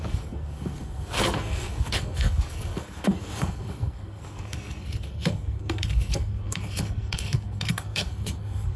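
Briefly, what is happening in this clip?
Hoof knife paring a horse's hoof: a long run of crisp, irregular cuts and scrapes as the blade slices through the sole.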